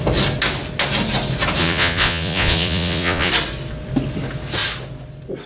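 Chalk scratching and tapping on a blackboard in a quick run of short strokes as a signature is written. The sound cuts off suddenly near the end.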